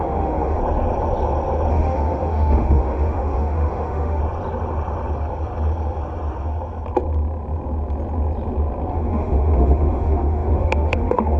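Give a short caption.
Steady wind rumble and tyre-on-asphalt noise from a bicycle rolling along a paved road, picked up by a handlebar-mounted action camera.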